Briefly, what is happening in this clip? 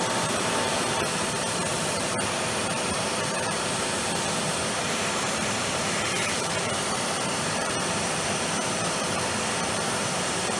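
Milling machine spindle running a dovetail cutter along a Myford Super 7 lathe saddle, a steady machine hum with a few fixed tones.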